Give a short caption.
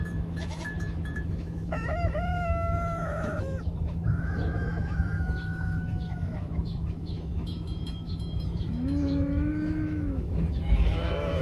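Goats bleating: about four drawn-out calls with pauses between, over a steady low hum.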